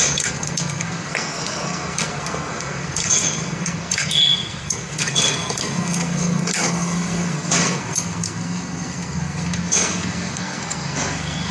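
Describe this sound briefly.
Hand tools clicking and metal clinking as the two bolts holding a Honda Activa scooter's carburettor are loosened.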